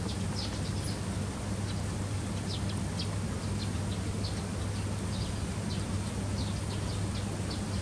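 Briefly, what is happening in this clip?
Eurasian tree sparrows chirping.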